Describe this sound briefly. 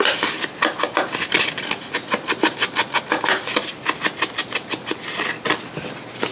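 Scissors cutting paper.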